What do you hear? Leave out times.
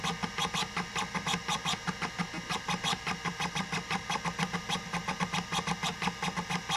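Hitachi DK505-2 26 MB stepper-motor hard drive doing random seeks under a benchmark.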